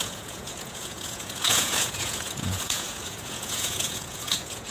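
Hand pruning shears snipping through serut (Streblus asper) branches: three sharp cuts, each a crisp snap, about a second and a half apart, with leaves rustling between them.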